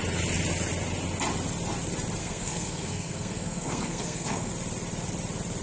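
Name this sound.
combine harvester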